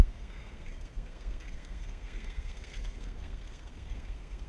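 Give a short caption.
Lake water lapping and trickling among shoreline rocks, under a low rumble.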